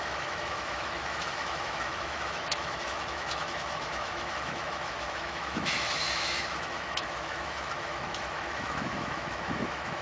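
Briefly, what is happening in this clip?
GE Dash 8-40CW and Dash 9-40CW diesel-electric locomotives running with a steady engine hum, with sharp clicks scattered through.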